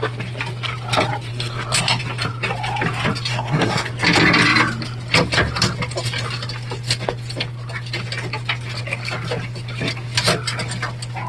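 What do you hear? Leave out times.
Coturnix quail moving about a wire-floored cage, making scattered light taps and scratches. A steady low hum runs underneath.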